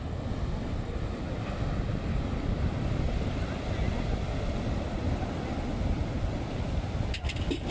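Sea waves breaking and washing onto a rocky shore, with wind buffeting the microphone in a heavy low rumble. A few short sharp clicks near the end.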